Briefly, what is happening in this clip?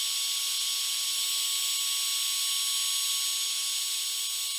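A 1500-watt heat gun blowing hot air into an engine crankcase half's bearing bore.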